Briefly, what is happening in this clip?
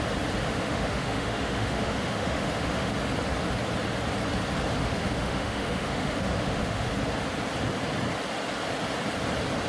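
Water pouring over a low weir into the river: a steady, unbroken rush of falling water.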